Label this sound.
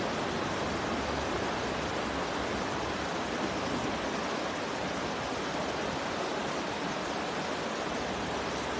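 stream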